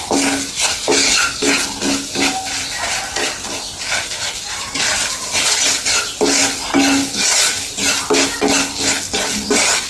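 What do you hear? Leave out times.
Wooden spatula stirring and scraping a thick gram-flour masala around a non-stick kadai in repeated short strokes: besan roasting in oil on low heat. The strokes are faint.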